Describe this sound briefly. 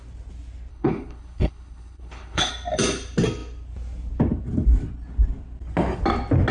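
Dishes clinking and knocking in scattered clusters of sharp strikes as plates and bowls are set down and stacked on a cabinet shelf and wire plate rack.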